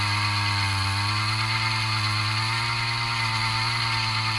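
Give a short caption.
Gas-powered ice auger running steadily at high speed while drilling through the ice.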